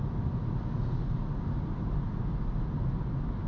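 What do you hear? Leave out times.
Steady road and tyre rumble with a low engine hum, heard inside the cabin of a petrol Opel Corsa driving through a road tunnel.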